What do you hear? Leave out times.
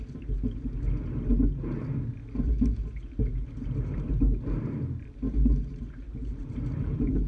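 Sculling shell being rowed on flat water.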